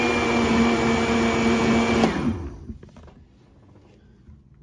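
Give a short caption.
Countertop blender running at a steady pitch, blending a thick mix of frozen fruit and yogurt.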